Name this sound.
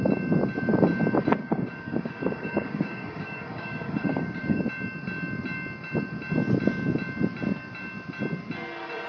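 crossing bell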